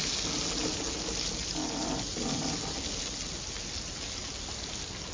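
A steady hiss that slowly fades, with faint brief tones about one and a half to two and a half seconds in.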